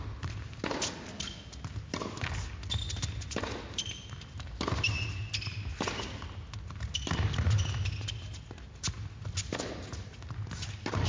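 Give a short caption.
Tennis ball being struck by rackets in rallies, sharp hits at irregular intervals with short squeaks of shoes on the indoor court.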